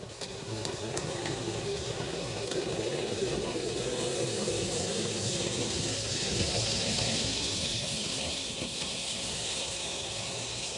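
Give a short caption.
Model train running on the layout: the locomotive's small electric motor and wheels on the rails make a steady whirring hiss.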